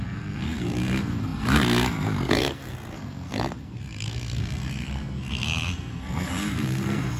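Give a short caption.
Motocross dirt bike engines revving up and down as bikes ride the track.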